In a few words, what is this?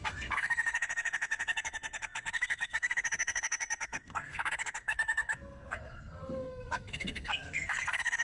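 laughingthrush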